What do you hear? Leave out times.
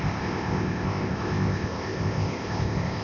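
A steady machine hum, a low drone at two pitches over even background noise, with no distinct knocks from the ladle in the steel bowl.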